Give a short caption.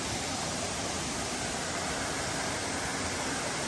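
Waterfall and creek water rushing steadily, growing slowly louder.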